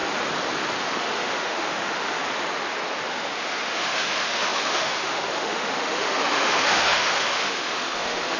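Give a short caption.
Small surf washing up and back over a sandy beach: a steady hiss of water that swells several times as waves run in over the sand.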